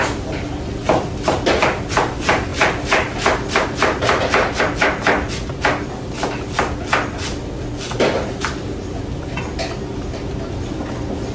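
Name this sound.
knocking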